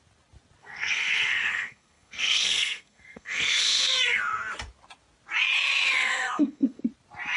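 Siamese-type cat yowling in five long, drawn-out meows while carrying a computer mouse in its mouth like prey.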